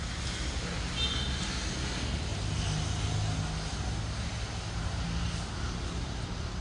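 Low rumble of a motor vehicle engine running, swelling around the middle, with a brief high chirp about a second in.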